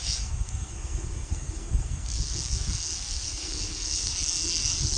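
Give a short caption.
Wind buffeting the action camera's microphone with a steady low rumble. Over it, a fly reel's click ratchet gives a high buzz.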